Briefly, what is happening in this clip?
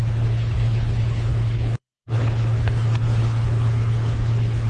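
Boat engine running at steady cruising speed across open water, a constant low hum under wind and water rush.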